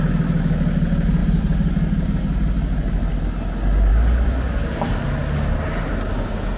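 BMW 335d GT's 3.0-litre six-cylinder diesel engine running as the car pulls away. It gets louder about four seconds in, then fades as the car drives off.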